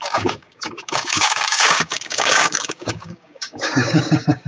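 Foil wrapper of a Bowman Chrome trading card pack torn open and crinkled, in two spells of rustling: a long one from about half a second in and a shorter one about three and a half seconds in.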